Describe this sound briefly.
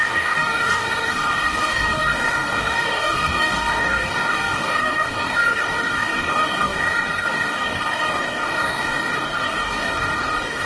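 Several police and escort-vehicle two-tone sirens sounding together, overlapping at different pitches, as vehicles of a cycling race convoy drive slowly past, with car engine and tyre noise underneath.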